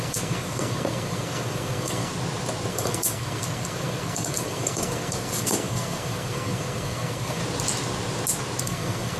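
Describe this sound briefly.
Small metallic clicks and ticks of steel tweezers on the parts of a Synchro-Compur leaf shutter while a spring is hooked back over its post.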